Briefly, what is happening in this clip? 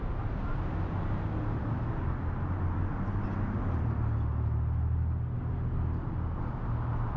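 Car driving in city traffic: steady engine and road noise.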